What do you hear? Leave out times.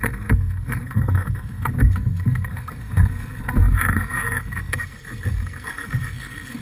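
Wind buffeting the microphone and water rushing along the hull of a small sailing yacht under way, coming in uneven gusts.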